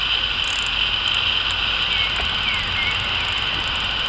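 Outdoor ambience: a steady high-pitched chorus with a few faint chirps about two to three seconds in.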